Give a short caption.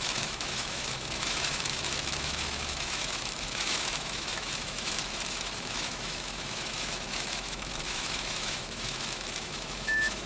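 Heavy rain pattering on a car's windshield and roof, heard from inside the cabin, over the steady hiss of tyres on a wet road as the car drives.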